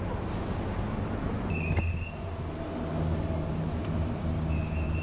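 A vehicle engine running steadily, with a sharp click about one and a half seconds in and a thin high tone twice, briefly and then for about a second near the end.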